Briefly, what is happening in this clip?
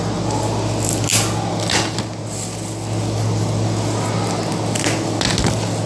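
Fresh mint being sorted by hand: about five sharp snaps and clicks of stems being broken and pulled apart, in two clusters, over a steady low hum.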